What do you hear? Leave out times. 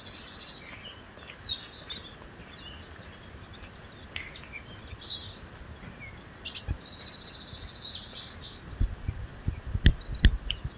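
Wild songbirds chirping and trilling faintly, a few short calls at a time.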